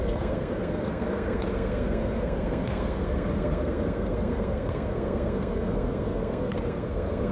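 Car's steady low rumble of engine and road noise, heard from inside the cabin as it creeps along. A few faint sharp knocks come through at irregular moments.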